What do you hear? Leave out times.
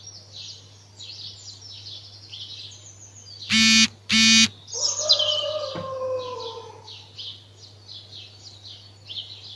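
Dawn chorus of songbirds singing and chirping without a break.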